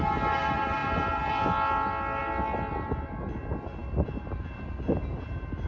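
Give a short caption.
Air horn of a CN EMD SD75i locomotive sounding one long chord blast of several steady tones together.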